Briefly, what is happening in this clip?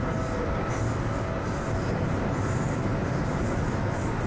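Running noise inside a JR East 205 series electric motor car under way between stations: a steady rumble of wheels on rail with the hum of its DC traction motors and gears.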